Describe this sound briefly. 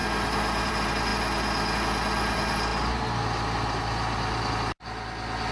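The Caterpillar 3126 inline-six turbo diesel of a Sterling flatbed truck runs steadily, powering the hydraulics of a knuckle-boom crane as the boom is moved.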